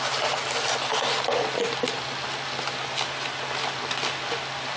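Hands working a foam model airplane and servo wire: scattered light clicks and rustles, busiest in the second second and with one more click a little past three seconds in.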